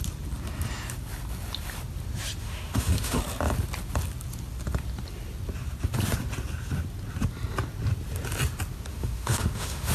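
Scissors and a taped cardboard box being worked at: scattered clicks and scrapes, with a longer tearing scrape near the end, as the packing tape is attacked.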